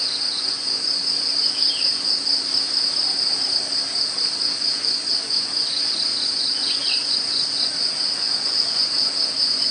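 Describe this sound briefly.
Steady chorus of insects, a high, fast-pulsing trill.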